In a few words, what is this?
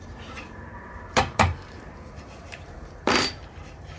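circular saw wrench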